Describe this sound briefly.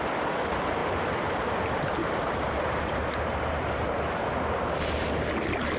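Shallow river riffle running over rocks, a steady rushing of water.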